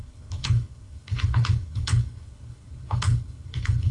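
Keys of a Casio desktop calculator being pressed one after another: a quick, uneven run of about a dozen dull taps as a long number is keyed in.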